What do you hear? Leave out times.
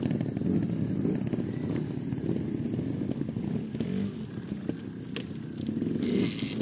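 Several trials motorcycle engines idling and being blipped, a steady mixed engine rumble.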